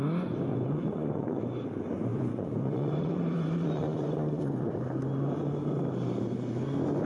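Ford Escort Mk2 rally cars accelerating hard out of a tight corner one after another. The engine pitch rises and drops again and again as the drivers work the throttle and change gear.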